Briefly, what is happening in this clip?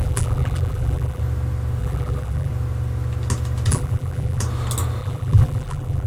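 Scattered computer keyboard and mouse clicks over a steady low hum.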